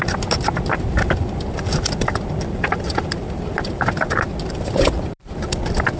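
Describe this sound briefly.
Wooden jigsaw puzzle pieces being picked up, slid and set down by hand on a cork board: quick, irregular light clicks and scrapes as pieces tap against each other and the board.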